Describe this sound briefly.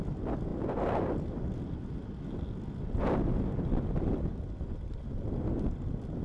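Wind buffeting the microphone of a handlebar-mounted camera on a moving bicycle.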